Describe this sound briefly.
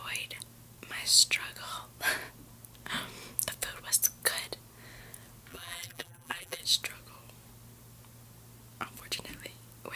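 A woman whispering in short phrases with pauses between them.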